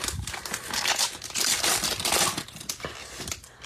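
Foil wrapper of a 2020 Donruss Optic football card pack being torn open and crinkled in the hands: irregular rustling and ripping, thinning out near the end.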